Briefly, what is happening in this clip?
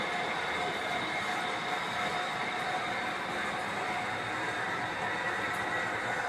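Metal lathe turning down the welded splice on a screw conveyor shaft: a steady running and cutting noise with a few constant high-pitched tones.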